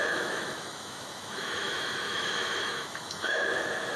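A person sniffing a glass of beer to take in its aroma: three soft, breathy sniffs through the nose.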